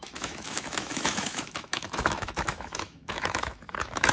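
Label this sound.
plastic packaging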